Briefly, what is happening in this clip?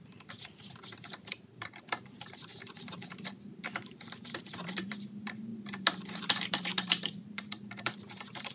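Irregular light clicks and ticks of a hand nut driver turning down the bolts on a lawn mower's air-filter backing plate.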